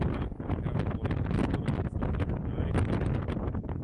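Strong, gusty wind blowing like crazy and buffeting the microphone, making a loud, uneven rush full of sharp spikes.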